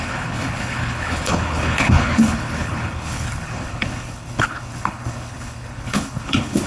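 Motor oil being poured from a plastic gallon jug into a funnel: a faint pouring hiss, with a few light clicks and knocks of the plastic jug and funnel, grouped about one and a half seconds in and again near the end.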